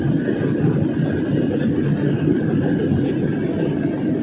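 Steady low drone of engine and airflow noise inside the passenger cabin of a jet airliner in flight.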